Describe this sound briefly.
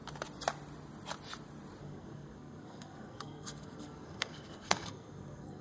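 Irregular light clicks and taps of crayons and paper being handled by hand, over a steady low hum.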